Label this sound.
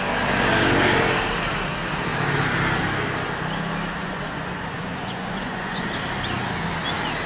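white-eye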